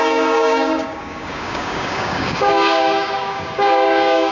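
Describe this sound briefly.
Freight diesel locomotive air horns sounding a series of long and short chord blasts, several notes at once. Engine and rail rumble lie beneath.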